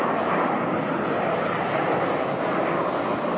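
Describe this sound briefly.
Airbus A330-300 airliner with Rolls-Royce Trent 700 turbofans at takeoff thrust: a steady, loud rush of jet engine noise as it rolls down the runway and lifts off.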